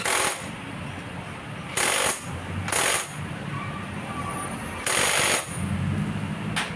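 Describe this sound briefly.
Cordless impact wrench hammering in four short bursts, driving on the nut that holds the clutch bell on a scooter's CVT driven pulley.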